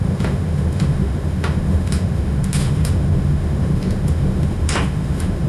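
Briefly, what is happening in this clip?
Wood fire crackling in a fireplace: sharp, irregular pops and snaps at uneven intervals.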